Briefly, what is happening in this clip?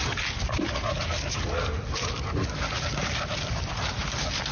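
American bully dogs panting and moving around, with frequent short crackles like dry leaves underfoot.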